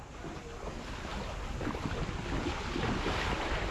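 Wind buffeting the microphone, a steady rushing noise, with small waves washing on a sandy beach beneath it.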